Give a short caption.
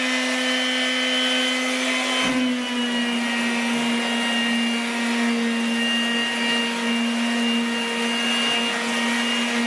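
Corded electric palm sander running steadily while pressed against a popcorn-textured ceiling, sanding the texture off.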